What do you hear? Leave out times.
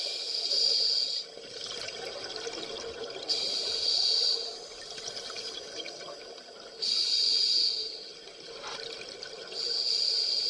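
Scuba divers' regulator breathing heard underwater.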